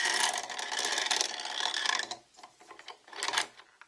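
Steel saw-blade magnet plate sliding down a threaded steel rod, its centre hole rattling and scraping over the threads in a fast ratchet-like clatter for about two seconds. A shorter rattle follows near the end as the plate settles.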